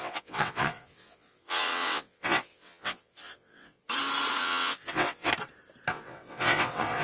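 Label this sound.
power drill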